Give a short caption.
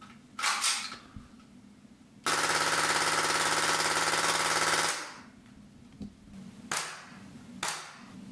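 HPA-powered gel blaster firing. First a few faint clicks and a rattle.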